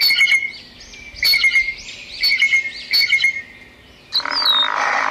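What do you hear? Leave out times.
Animal sounds from a compilation.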